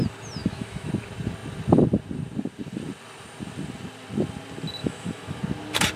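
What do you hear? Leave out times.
Outdoor bush ambience: a steady faint hum with a thin high tone, broken by irregular low crackling and rumbling bumps on the microphone.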